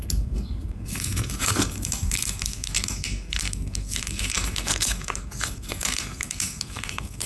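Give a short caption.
Plastic and foil chocolate-bar wrappers crinkling and tearing as they are peeled open by hand.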